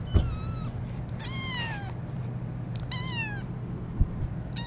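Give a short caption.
Young kittens meowing repeatedly, about fifteen short high calls with pauses between, each one falling in pitch.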